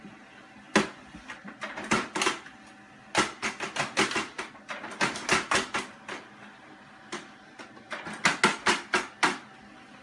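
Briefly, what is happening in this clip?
Bursts of rapid clicking and clattering from a laser printer and a cat batting at it and its paper, in runs of several clicks a few times over, with a faint steady hum between the runs.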